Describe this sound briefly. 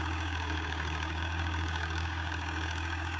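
Fiat 480 tractor's diesel engine running steadily under load while pulling a cultivator through the soil.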